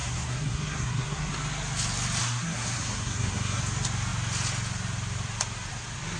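Steady low drone of an idling engine, with a few short clicks over it.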